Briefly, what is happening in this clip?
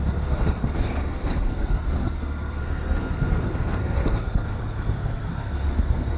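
Honda Grom's single-cylinder engine running steadily while riding, with heavy wind buffeting on the action camera's microphone.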